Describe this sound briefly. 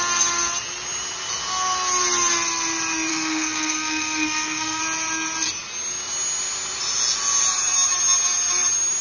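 Dremel rotary tool with a pink grinding stone whining at high speed as it deburrs the freshly ground sharpening choil on a steel knife blade.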